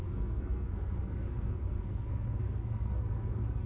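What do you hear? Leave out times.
Car driving at steady speed, heard from inside the cabin.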